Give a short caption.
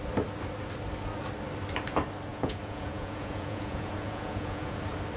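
Chinese cleaver chopping roast goose on a thick round wooden chopping block.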